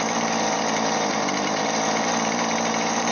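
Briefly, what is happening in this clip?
Husqvarna 128LD string trimmer's small two-stroke engine running while its carburetor mixture screws are adjusted.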